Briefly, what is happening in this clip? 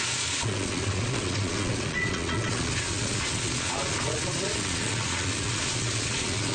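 Vegetables frying in curry paste in a cast-iron pot, a steady sizzle, stirred with a wooden spoon.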